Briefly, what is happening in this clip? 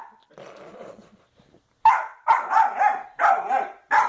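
Puppy barking repeatedly in short, sharp barks.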